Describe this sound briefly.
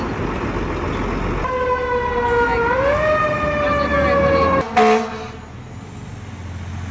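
Fire truck sirens and engine noise over several cuts.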